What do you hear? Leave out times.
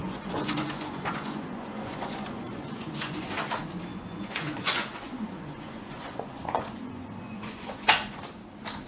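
Paper pages of a handmade journal being turned by hand: a string of short papery flaps and rustles at irregular intervals, a few of them sharper and louder.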